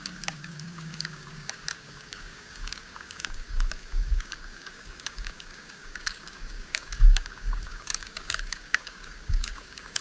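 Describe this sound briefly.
Falling snow ticking on the camera in a dense, steady patter of tiny clicks.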